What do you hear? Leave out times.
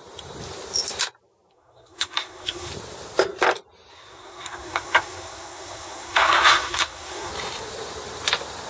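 Steel internal parts of a Sturmey-Archer S5C five-speed hub being handled and worked with pliers: scattered metallic clicks, taps and short scraping rattles of steel on steel, with a few quiet gaps between them.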